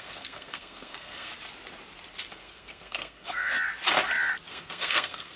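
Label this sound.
crow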